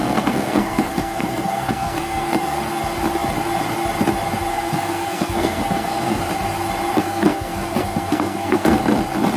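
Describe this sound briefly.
Electric hand mixer running, its twin beaters whipping egg whites and sugar into meringue in a plastic tub.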